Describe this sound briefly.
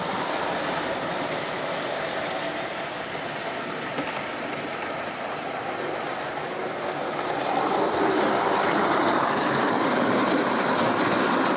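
Model railway train (a model Class 37 diesel locomotive with sheeted wagons) running along the track with a steady rolling rattle of small wheels on the rails.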